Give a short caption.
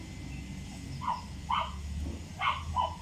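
A dog barking: a string of about seven short barks at uneven intervals.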